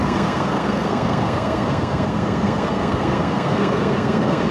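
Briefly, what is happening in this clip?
Single-engine turboprop aircraft flying a display pass.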